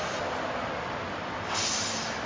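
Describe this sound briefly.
Keisei Transit city bus pulling into a terminal bay, its engine running with a low rumble.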